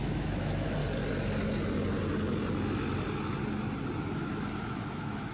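An engine running steadily with a continuous low hum and noise, like a motor vehicle idling.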